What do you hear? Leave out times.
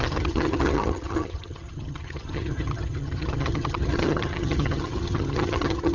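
Mountain bike descending a rough dirt trail, heard through a helmet-mounted GoPro Hero4: a steady rumble of tyres and air with constant rattling clicks and knocks from the bike over roots and stones.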